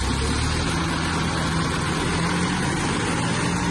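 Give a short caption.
Two John Deere tractor diesel engines working hard under full load, pulling against each other in a tug-of-war.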